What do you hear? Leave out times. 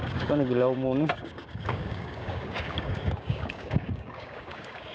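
Wind rumbling on the microphone over the wash of the sea, steady throughout.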